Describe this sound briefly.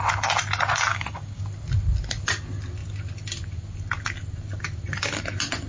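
Cats working a plastic treat puzzle toy: scattered light clicks and taps of the plastic sliders and covers.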